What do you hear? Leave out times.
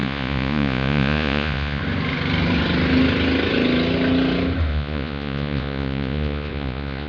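A steady low engine hum.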